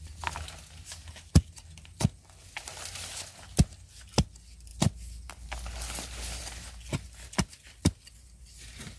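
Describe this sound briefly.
A hand digging tool chopping into soil to unearth wild yam tubers: about a dozen sharp strikes at uneven intervals, with the scrape of loosened earth between them.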